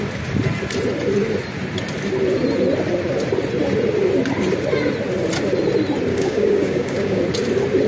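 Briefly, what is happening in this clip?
A flock of domestic pigeons, Sherazi (Lahore) pigeons among them, cooing continuously, with many calls overlapping.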